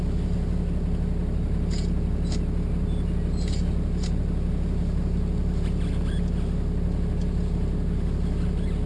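Pickup truck engine idling, a steady low hum heard inside the cab. A few faint short high clicks come about one and a half to four seconds in.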